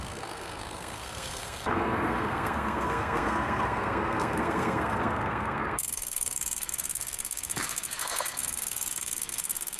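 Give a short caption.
Brompton folding bicycle rolling over wet tarmac: tyre hiss on the wet road, with a fast even ticking from the rolling bike in the later part.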